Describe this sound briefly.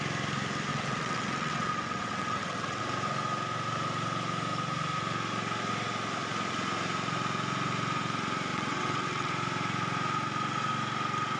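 Small engine of a BRRI hydrotiller (walk-behind paddy tiller) running steadily, with a steady high-pitched whine over the engine hum.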